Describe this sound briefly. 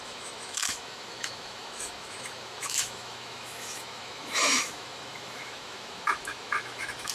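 Small paintbrush dabbing and stroking on paper: irregular short, scratchy taps.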